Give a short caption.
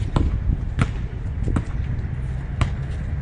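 A basketball dribbled on an outdoor hard court.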